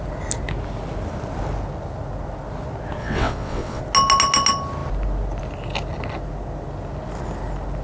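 A small metal spoon rapping quickly on the rim of a glass beaker of water, shaking powder off into it: about six bright, ringing clinks within half a second, about three and a half seconds in. A few faint clicks and light scrapes of the spoon come before and after.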